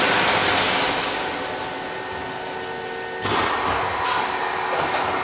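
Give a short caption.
KFG 320 CNC bevel gear milling machine running: a steady hiss with a low hum.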